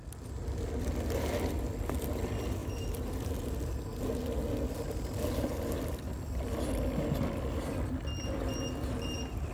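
Electric RC scale rock crawler's motor and gearbox whirring in bouts as it crawls up a steep rock. Near the end come three short high-pitched beeps about half a second apart.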